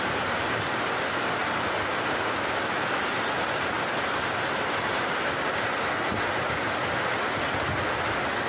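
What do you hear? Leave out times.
Torrential tropical rain pouring down, a steady dense hiss.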